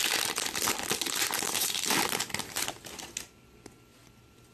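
The wrapper of a 2017 Topps Update Series baseball card pack being torn open and crinkled: a dense crackling that stops about three and a half seconds in. It is followed by a few faint ticks as the cards are handled.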